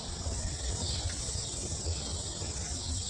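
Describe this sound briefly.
A chorus of insects chirping steadily, made of quick repeating pulses.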